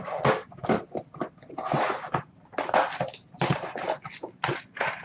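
Hockey card box and packaging being handled: irregular rustling, crinkling and light clicks as the box is opened by hand and a wrapped pack is lifted out and set down on a glass counter, with one sharper crackle about halfway through.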